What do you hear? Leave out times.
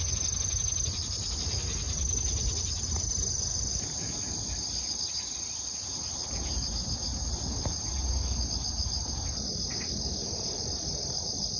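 Chorus of crickets trilling steadily, high-pitched.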